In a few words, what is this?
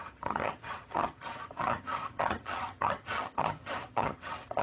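scissors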